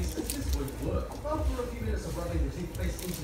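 Low talking voice with scattered faint clicks and crackles from a handheld pineapple corer-slicer being twisted through the fruit.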